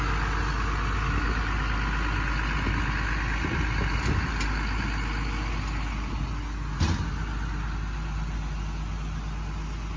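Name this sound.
excavator engine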